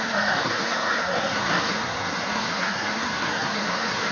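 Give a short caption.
Heavy tropical rain falling steadily, a constant even hiss of rain on the ground and vegetation.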